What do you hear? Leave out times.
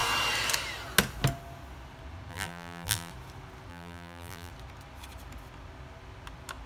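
Hot-air blower switched on, its fan pitch rising as it spins up.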